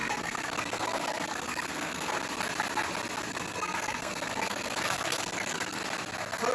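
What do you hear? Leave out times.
Air-blown lottery draw machine running: a steady rush of air with many small plastic balls clattering against the clear drum. It starts abruptly.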